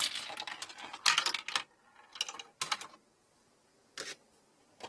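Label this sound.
ball machine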